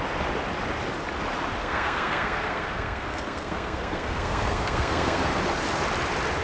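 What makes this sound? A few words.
ocean waves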